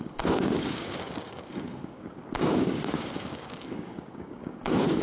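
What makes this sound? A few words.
firework cake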